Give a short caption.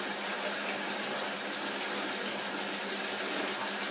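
Car-wash pressure washer's motor and pump running, a steady even hum.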